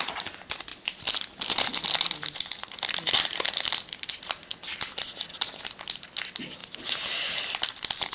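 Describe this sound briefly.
Foil Pokémon booster pack wrapper crinkling and crackling in the hands as it is torn open.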